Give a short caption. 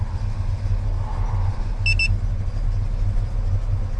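1977 Chevy C10's engine with a lumpy cam idling low and unevenly, at about 600 rpm. The owner traced this dragged-down idle to the A/C compressor clutch loading the engine.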